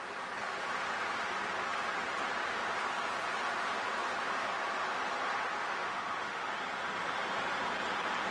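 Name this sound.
traffic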